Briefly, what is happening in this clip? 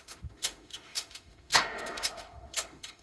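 Irregular metallic clicks, clanks and knocks of tie-downs being fastened to secure a truck on a flatbed trailer.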